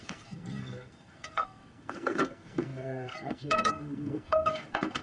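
Aluminium pots and bowls clanking and clinking against each other and the ground as they are washed by hand. There are several sharp metallic knocks with brief ringing, mostly in the second half.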